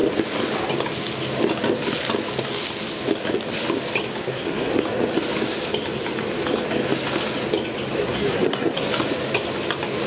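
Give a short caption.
Stir-frying in a wok: food sizzling steadily while the ladle scrapes and clatters against the pan, over a continuous rush of noise.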